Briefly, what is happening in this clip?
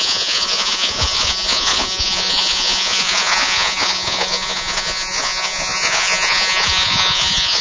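Scale RC crawler pickup driving over loose gravel, its tyres and drivetrain making a steady crunching, rattling hiss on the stones.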